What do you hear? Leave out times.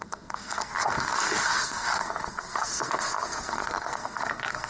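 A picture book's paper page being turned.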